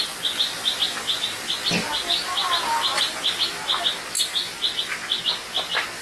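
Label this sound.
animal chirping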